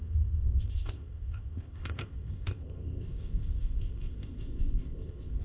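Great spotted woodpecker pecking at food at a bird feeder: irregular sharp taps and ticks, a few stronger blows in the first half, over a steady low rumble. A few very short high chirps sound about half a second in, about one and a half seconds in and near the end.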